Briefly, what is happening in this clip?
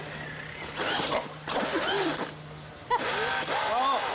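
A radio-controlled monster truck driving and jumping on a dirt track: its motor and tyres run in a busy, noisy stream, with sharp knocks from the truck hitting ramps and landing.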